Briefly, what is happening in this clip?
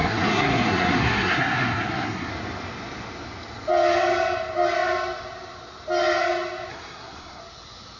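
Light-running WDG4G diesel locomotive passing.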